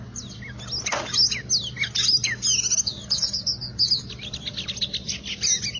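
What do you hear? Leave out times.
Oriental magpie-robins calling.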